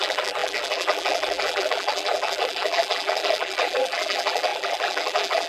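Spirit box sweeping through radio frequencies: loud, choppy radio static that stutters rapidly.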